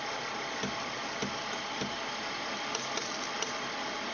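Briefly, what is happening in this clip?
Heavy diesel engine of a LAV III armoured vehicle running steadily, heard from inside the hull.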